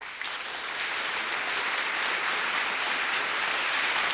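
Audience applauding: the clapping starts suddenly, builds over the first second and then holds steady.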